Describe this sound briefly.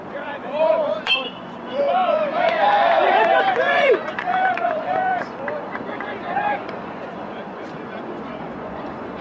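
Players and spectators call out across a baseball field.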